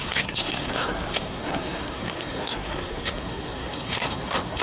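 Close-up mouth sounds of people biting and chewing pizza: scattered small crunches and clicks over a quiet background, with a brief cluster of crunches about four seconds in.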